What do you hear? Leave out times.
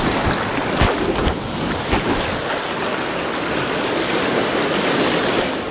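Fast river water rushing over rapids, a steady noise.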